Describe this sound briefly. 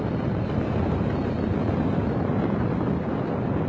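Loud, steady wind rush buffeting the microphone over the road and engine noise of vehicles moving at highway speed.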